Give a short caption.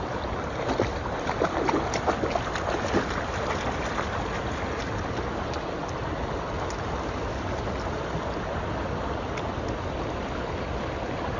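River water flowing steadily.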